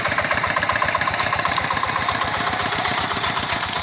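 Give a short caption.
Two-wheel hand tractor's single-cylinder engine running steadily under load as it ploughs a flooded rice paddy, with an even, rapid firing beat.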